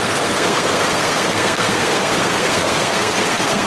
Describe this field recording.
The stream goes over a small waterfall